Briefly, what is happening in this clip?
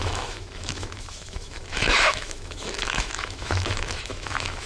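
Blocks of MagKing gym chalk and cornstarch being crushed and squeezed by gloved hands in a metal bowl: irregular crunching and crumbling.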